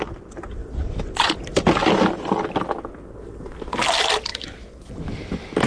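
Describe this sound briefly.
Oars splashing and water sloshing around an inflatable dinghy, with knocks and rubbing from the boat, in irregular bursts.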